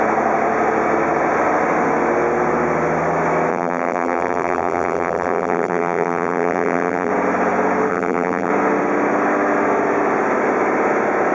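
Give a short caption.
Menarini 201/2 city bus under way, heard inside the passenger cabin.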